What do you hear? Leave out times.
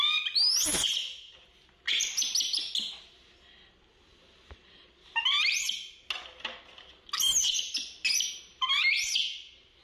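Young pet monkeys squeaking and chirping: high, sharply rising calls in short bouts of several calls each, about seven bouts, with quiet gaps between them.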